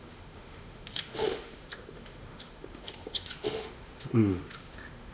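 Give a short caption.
A man slurping ramen noodles.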